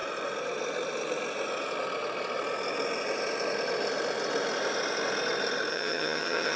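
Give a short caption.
Electric gear motors and hydraulic pump of a large RC construction model running.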